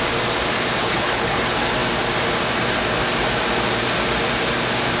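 Steady fan-like whir: an even hiss over a low hum, unchanging throughout.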